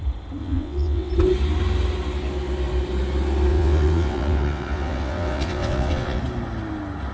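Automatic half barriers at a railway level crossing rising. The barrier mechanism's motor hums steadily for about six seconds as the booms lift, with a sharp click about one and a half seconds in. A car drives across over low wind rumble on the microphone.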